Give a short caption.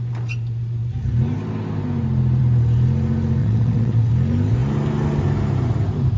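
Four-wheel-drive engines revving up and down repeatedly under load while one 4WD tows another that is bogged in soft sand on a recovery strap.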